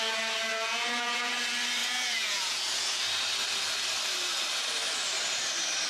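Oscillating multi-tool undercutting the bottom of a wooden door casing, with a steady high whine. About one and a half seconds in it is switched off and the whine falls in pitch as the tool winds down, leaving a steady hiss.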